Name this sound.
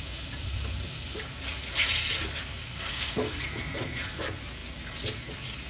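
frying food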